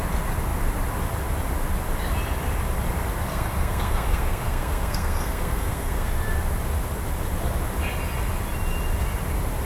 "Five ambiances in the time of COVID19" Soundscape
Chapter XXXVII of Ascolto il tuo cuore, città. I listen to your heart, city
Wednesday April 8 2020. Fixed position on an internal terrace at San Salvario district Turin, twenty nine days after emergency disposition due to the epidemic of COVID19.
Five recording realized at 8:00 a.m., 11:00 a.m., 2:00 p.m., 5:00 p.m. and 8:00 p.m. each one of 4’33”, in the frame of the project Les ambiances des espaces publics en temps de Coronavirus et de confinement, CRESSON-Grenoble research activity.
The five audio samplings are assembled here in a single audio file in chronological sequence, separated by 7'' of silence. Total duration: 23’13”